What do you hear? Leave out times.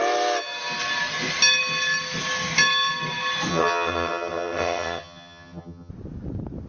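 Steam locomotive passing close by.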